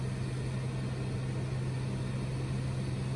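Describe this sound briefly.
Cessna 206H Stationair's six-cylinder Lycoming IO-540 engine and propeller, a loud steady drone heard inside the cockpit, holding one even tone through an ILS approach.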